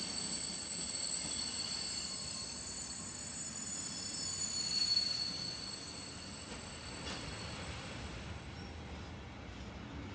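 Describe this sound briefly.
Container freight train passing behind a Siemens Vectron electric locomotive, its flat wagons rumbling over the rails with a steady high-pitched squeal from the wheels.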